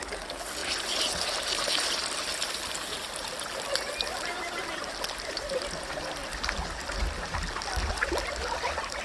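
Masala-coated fish frying in hot oil in a steel kadai: a steady sizzle full of small crackling pops, swelling about half a second in and easing after a couple of seconds. Flowing river water runs underneath.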